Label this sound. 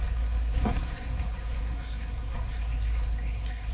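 birds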